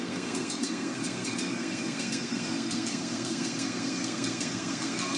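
Casey Jr. Circus Train cars rolling along the track: a steady running rumble, with clusters of short clicks and rattles from the wheels and cars.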